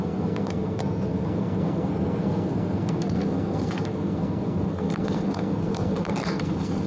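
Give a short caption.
Steady hum of a commercial ice cream batch freezer's motor running, with scattered sharp clicks and taps of plastic tubs and lids being handled.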